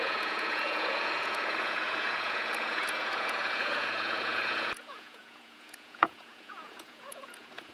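Bass boat's outboard motor running steadily at idle, then stopping abruptly about four and a half seconds in. After that there are only scattered light ticks and one sharp knock.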